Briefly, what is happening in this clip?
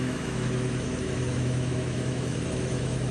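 Lawn mower engine running steadily under load while cutting grass, its hum swelling and easing slightly as the mower moves.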